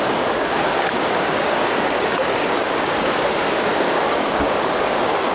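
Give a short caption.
River water flowing steadily, an even rushing noise, with a few faint clicks over it.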